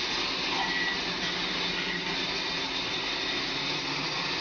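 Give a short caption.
A large electric band saw running steadily, a high whine over hiss, while ripping a log of timber into planks.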